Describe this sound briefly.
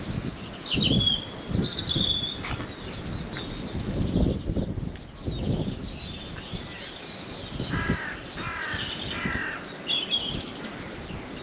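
Outdoor birdsong: small birds chirping and calling throughout, with a few runs of harsher, caw-like calls.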